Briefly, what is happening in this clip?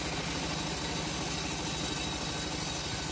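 Homemade band sawmill running steadily while its blade saws through a teak log.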